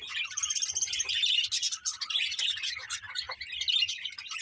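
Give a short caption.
A flock of budgerigars chattering nonstop, a dense mix of high warbles, chirps and squawks.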